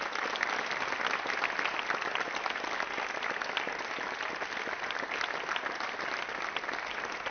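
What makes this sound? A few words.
applause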